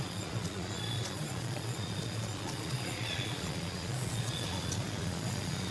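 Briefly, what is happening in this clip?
Steady outdoor background noise.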